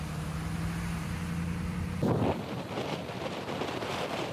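Car driving along a wet, flooded road: a steady low engine hum, then a little past two seconds a sudden loud rush of noise that carries on, wind and hiss of tyres on standing water.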